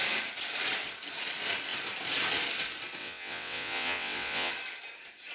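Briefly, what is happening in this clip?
Rustling and crinkling as a bunch of fresh curly parsley is handled and pulled apart.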